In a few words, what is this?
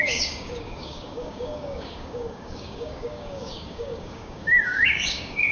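bird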